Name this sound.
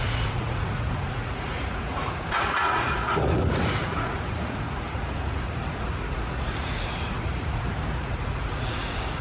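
breathing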